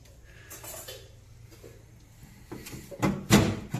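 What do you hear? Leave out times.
Irregular knocks and clinks of hard household objects being handled, in two clusters.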